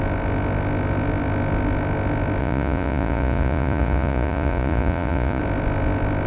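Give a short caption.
A steady hum made of several fixed tones held at one pitch.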